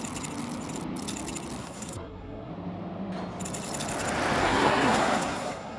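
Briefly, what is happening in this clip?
City street traffic.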